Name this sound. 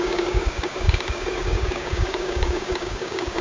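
elk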